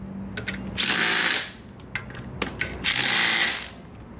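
Cordless power driver running in clutch pressure-plate bolts in two short bursts about two seconds apart, the bolts being snugged in a crisscross pattern. Light clicks between the bursts.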